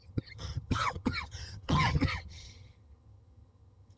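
A man coughing: a quick run of coughs, the loudest about two seconds in, dying away before the three-second mark.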